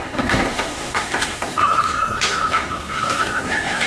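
A person whistling a few held notes at nearly one pitch, starting about halfway in and stepping slightly higher near the end. Scattered knocks from a door and footsteps sound around it.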